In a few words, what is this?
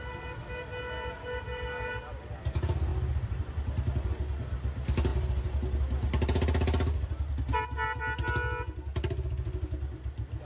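vehicle engine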